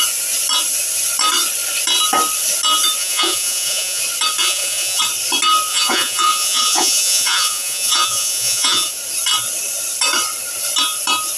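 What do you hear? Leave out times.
Sliced onions sautéing in ghee in a steel pan, sizzling steadily.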